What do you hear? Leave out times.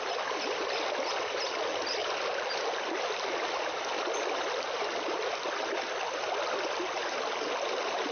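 Steady rush of flowing water, like a forest stream, with a few faint high ticks and short whistles over it.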